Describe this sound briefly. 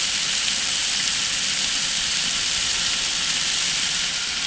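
In-flight noise of a flexwing microlight trike: a steady hiss of engine and airflow with faint steady tones.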